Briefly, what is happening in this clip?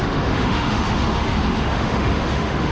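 Busy city street ambience.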